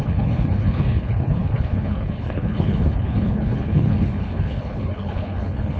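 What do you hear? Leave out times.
Low, unsteady rumble of wind buffeting the microphone at the harbourside, with no distinct events.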